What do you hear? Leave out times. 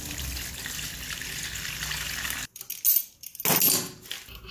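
Workshop tool sounds: metal clanks and knocks from tools and parts, with short runs of a cordless impact wrench on the rear sprocket nuts.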